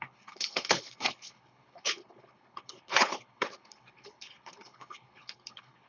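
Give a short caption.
Hands opening small cardboard trading-card boxes and handling the cards: an irregular run of sharp taps, clicks and short rustles, with a few heavier knocks against the table.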